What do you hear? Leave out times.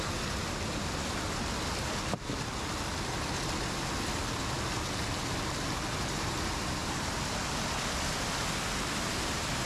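Loud, steady rush of a mountain stream running high.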